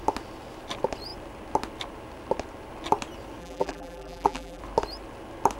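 Slow footsteps of hard shoes on a stone floor, a step roughly every two-thirds of a second, some landing as quick double clicks. There are a couple of faint high squeaks between them.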